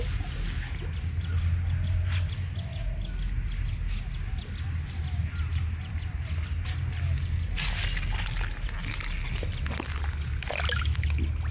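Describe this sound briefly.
Outdoor rural ambience.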